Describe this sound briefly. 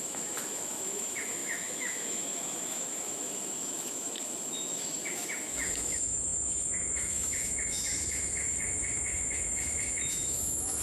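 Tropical rainforest ambience: a steady high-pitched insect drone, with birds giving short chirps, first in little groups of three.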